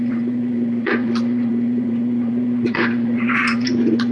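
Two sharp clicks of a DSLR camera's shutter as photos are taken, about a second in and again about three seconds in, followed by a brief soft rustle. A steady low electrical hum runs underneath.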